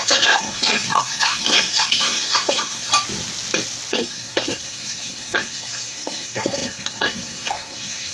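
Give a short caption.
Metal fork scraping and tapping irregularly against a large aluminium pan while stirring food frying in it.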